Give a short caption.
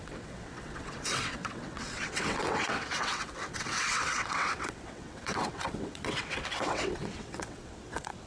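Paper pages of a picture book being flipped and handled: soft rustling and light knocks.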